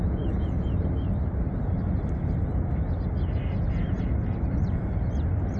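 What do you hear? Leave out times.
Wild birds calling over a steady low background rumble.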